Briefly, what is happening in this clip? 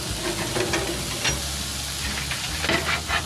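Burger patties sizzling on a hot grill grate, a steady hiss with scattered crackling pops.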